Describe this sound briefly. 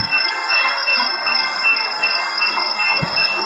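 Crickets chirping steadily in high, pulsing trills over a low, even background hiss.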